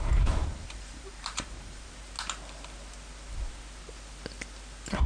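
Computer input clicks: a few short, sharp clicks at the desk, with two duller low thumps, one about half a second in and one near the end.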